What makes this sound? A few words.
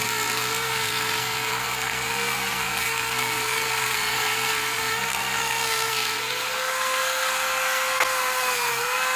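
electric drill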